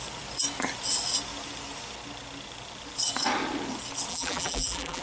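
A few faint metallic clicks and clinks as an aluminium air variable capacitor is handled and turned over, with a dull knock near the end.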